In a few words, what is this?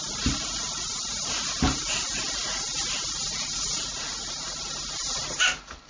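hiss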